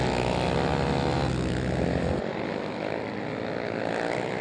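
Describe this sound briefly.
Several racing quad ATV engines running hard, their pitch rising and falling over and over as the riders rev and back off.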